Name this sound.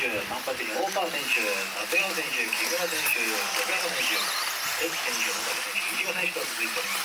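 announcer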